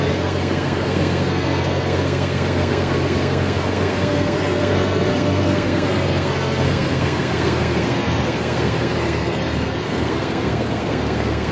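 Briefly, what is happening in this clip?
Steady drone of boat engines underway, with low hum lines under an even rushing hiss of wind and water.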